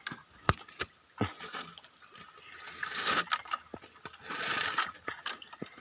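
Wet netting fish trap being handled against the wooden side of a small boat: a few sharp knocks and small clicks, with two stretches of hissy scraping and rustling about three and four and a half seconds in.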